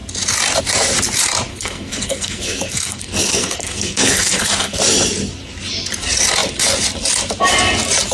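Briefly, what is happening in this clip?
Scissors snipping through a sheet of paper, cutting it into a fringe of strips, in runs of quick snips with short pauses between them.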